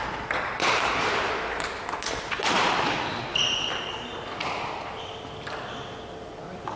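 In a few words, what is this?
table tennis ball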